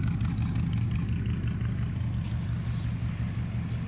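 1971 Oldsmobile 707 Jetaway limousine's V8 engine idling with a steady, even low drone.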